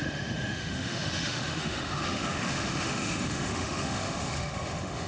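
Airbus A320-214's twin CFM56-5B turbofans at take-off thrust as the jet rolls past and lifts off: a loud roar with a fan whine that falls in pitch as it passes, dropping off near the end.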